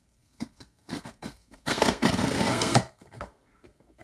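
Scissors point slitting the packing tape along a cardboard box's seam: a few short clicks and scrapes, then a scraping drag lasting about a second, then a few small clicks.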